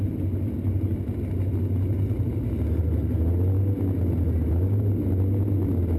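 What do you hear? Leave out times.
Drag-racing engines.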